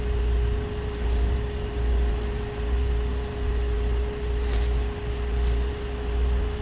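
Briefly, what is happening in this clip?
A steady hum at one constant pitch.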